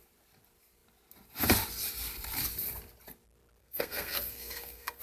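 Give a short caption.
Cardboard scraping and rubbing as a boxed action figure is slid out from between others in a cardboard shipping carton, in three bursts, the first with a couple of sharp knocks.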